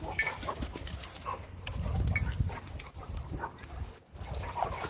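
Dogs growling as they play-wrestle: a German Shorthaired Pointer, a wolf dog and a puppy. The low growls come and go, with a brief lull just before the last second and a half.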